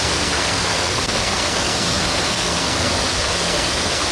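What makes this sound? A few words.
ambient noise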